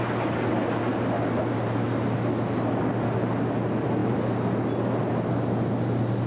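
Jet aircraft engines overhead, a loud steady roar with a low hum underneath.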